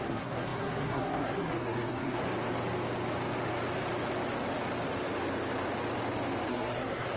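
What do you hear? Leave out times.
Kohler 180 kW standby diesel generator set, driven by a John Deere 6081 inline-six diesel, running steadily at constant governed speed, with the load bank's cooling blower adding an even rush of air.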